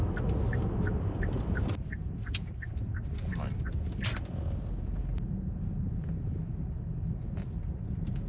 Hyundai I40 1.7 CRDI Fahrt
This is a highway drive with my Hyundai I40 1.7 CRDI getting off the highway stopping at a gass station, getting out of the vehicle and back in. Have fun with it!